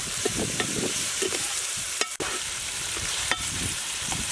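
Diced vegetables (tomato, carrot, beans, corn) sizzling in oil in a large metal pot, with a perforated metal ladle stirring and scraping repeatedly against the pot's bottom and sides.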